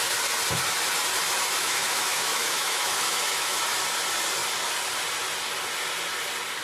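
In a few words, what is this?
fountain firework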